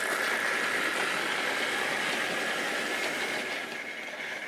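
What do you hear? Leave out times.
Model railway train running past on sectional track.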